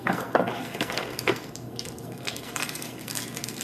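Foil wrapper of a Pokémon card booster pack crinkling as it is handled and opened, in a string of short, irregular crackles.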